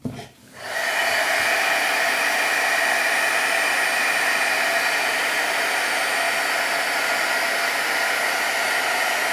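A few handling knocks, then an electric heat gun switches on about half a second in and blows steadily, with an even rushing hiss. It is heating heat-shrink tubing to shrink it down.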